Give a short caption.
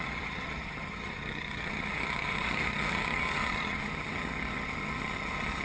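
Racing kart engine heard from onboard.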